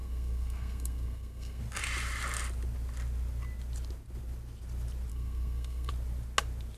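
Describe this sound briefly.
Light clicks and taps of small parts being handled on a workbench over a steady low hum.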